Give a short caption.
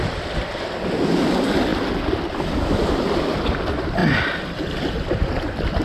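Strong gusting wind buffeting the microphone, with choppy water washing against the shore.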